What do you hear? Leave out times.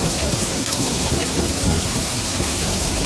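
Steady rain falling through a thunderstorm, with scattered drop ticks.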